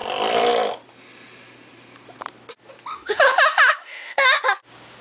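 A girl's voice making sounds without words: a breathy, noisy sound lasting about a second at the start, then two short, wavering voiced bursts a little past halfway. A faint steady hum runs underneath.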